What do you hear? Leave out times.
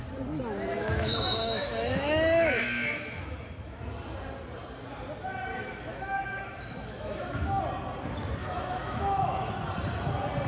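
Basketball bouncing on a hardwood gym floor during play, with shouting and chatter from players and bench, echoing in a large gym.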